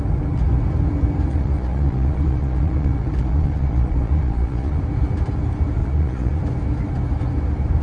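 Cabin noise on the top deck of a double-decker coach cruising on a motorway: a steady low drone of engine and road rumble, with occasional faint ticks and rattles.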